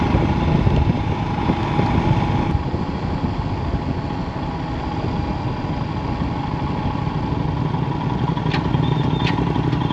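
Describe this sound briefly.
Motorcycle engines idling.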